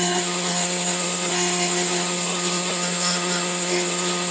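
The 400-watt, 48-volt DC spindle motor of a 3040 CNC router running steadily at near full speed under MACH3 control, giving a constant hum with a high whine above it.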